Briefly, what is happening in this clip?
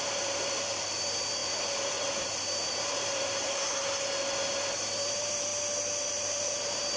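Heavy-duty drum vacuum cleaner, model 9800YJ, running continuously: a steady rush of air under a constant motor whine.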